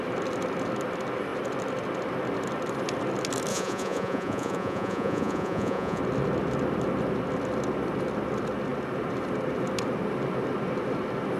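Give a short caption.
Chevrolet Spark heard from inside the cabin at highway speed: a steady drone of engine and road noise.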